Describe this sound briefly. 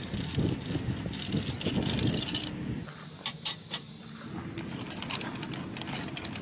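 Coal being loaded by hand through the small metal firebox door of a coal-burning live-steam model locomotive: clicks, rattles and scrapes of lumps against metal.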